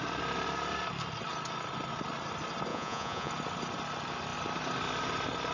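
Motorcycle engine running steadily while being ridden at an even speed, heard from the rider's seat, with a steady hiss over it.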